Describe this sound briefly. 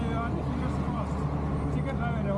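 Auto-rickshaw engine running steadily under way, a low drone with road and traffic noise, heard from inside the open cab.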